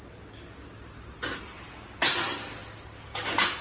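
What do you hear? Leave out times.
A steady low hum.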